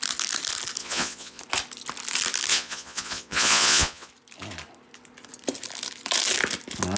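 Taped brown-paper wrapping being crinkled and torn off a package by hand, in bursts of rustling and ripping with a short lull about halfway through.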